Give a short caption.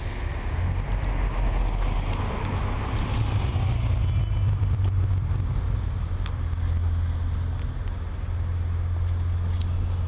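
Scania V8 truck engine running with a deep, steady drone among passing traffic.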